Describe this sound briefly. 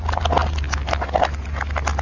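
A car engine running low and steady throughout.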